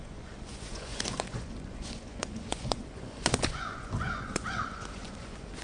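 Slow footsteps through forest undergrowth, with scattered sharp twig snaps and crackles underfoot, and a hoarse animal call about three and a half seconds in.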